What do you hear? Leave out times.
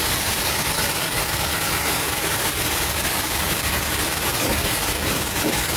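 Yogurt-marinated chicken breasts sizzling on a hot grill pan: a steady hiss.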